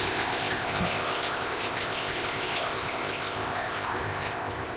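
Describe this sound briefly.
Water from a GROHE Rainshower Classic hand shower spraying from its many jets onto a bathtub, a steady hiss.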